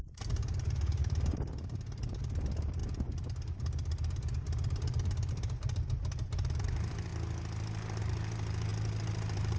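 Fisher FP-404 ultralight biplane's Rotax two-stroke engine, hand-propped, catching under half a second in and running with the propeller turning: uneven at first, settling to a steadier run from about six and a half seconds in.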